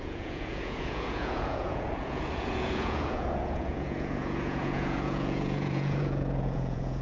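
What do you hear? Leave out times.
Cars passing one after another on the road alongside, each swelling and fading as it goes by, over a steady low rumble of wind on the microphone.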